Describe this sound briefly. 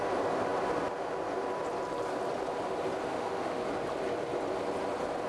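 Steady mechanical drone of running machinery.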